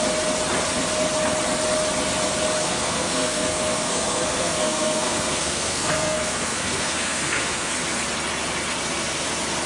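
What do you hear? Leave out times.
TRUMPF TC 500 R CNC punching machine powered up and running without punching: a steady rushing hum.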